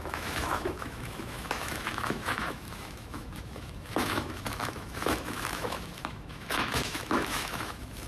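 Plastic bubble-wrap packaging crinkling as it is handled and cut open with scissors, with irregular sharp crackles and a few louder snaps about halfway through and near the end.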